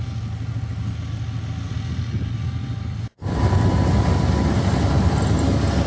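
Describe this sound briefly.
Tractor engine running steadily under load while driving a straw reaper that chops wheat stubble into bhusa and blows it into a trolley: a loud, continuous machine drone with a low engine hum.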